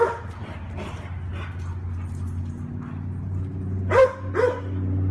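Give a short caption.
Dog barking during rough play, short sharp barks in three quick bunches.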